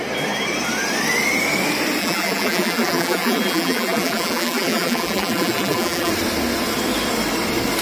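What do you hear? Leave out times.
Electric ride-on toy jeep's motors and gearbox whirring steadily as it drives. A faint whine rises and falls in pitch a few times as its speed changes.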